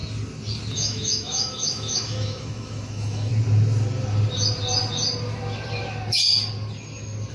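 Small bird chirping in quick runs of short high notes, two runs a few seconds apart, over a steady low hum. About six seconds in comes a brief, louder scratchy burst.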